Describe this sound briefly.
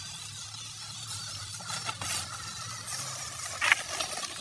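Small toy RC off-road car running through grass.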